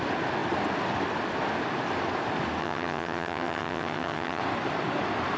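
Steady, even rush of river water flowing over rocks near a waterfall.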